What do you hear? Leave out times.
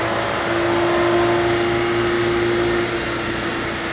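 Toyota Supra's BMW-sourced turbocharged inline-six pulling under load on a chassis dyno.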